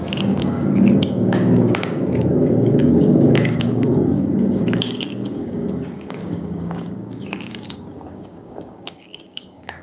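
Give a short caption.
Close-up chewing and biting of square pieces of slate: many sharp, crisp cracks as the stone breaks between the teeth, over a steady low chewing sound.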